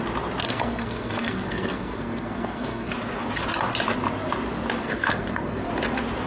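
Handling noise from a plastic smartphone, its back cover and flip case being picked up and moved around a cardboard box: scattered light clicks and taps, several close together about three and a half seconds in, over a steady low hum.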